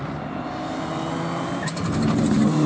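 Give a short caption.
Rally cars, among them a Peugeot 208 and an Opel Kadett, passing one after another at full throttle.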